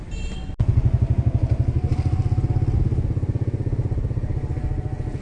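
A small engine running close by with a fast, even putter that starts suddenly about half a second in and eases off slightly toward the end.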